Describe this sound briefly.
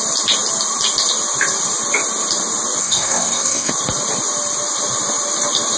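Thin stream of water trickling from a bathtub spout onto a cat's fur and into the tub: a faint steady trickle with scattered small splashes.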